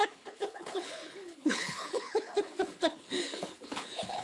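A child laughing in runs of rapid giggles, about four pulses a second, with a fresh run breaking out about two seconds in.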